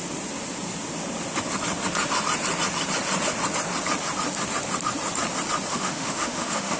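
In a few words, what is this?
knife on wood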